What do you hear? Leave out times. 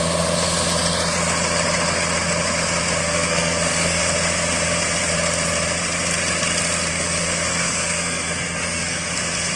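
Kubota DC-105X rice combine harvester running as it cuts and threshes rice.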